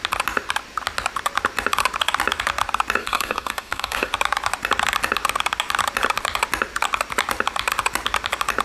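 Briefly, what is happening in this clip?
Continuous typing on an NK65 mechanical keyboard with lubed NK Silk Emerald linear switches and PBT XDA-profile keycaps.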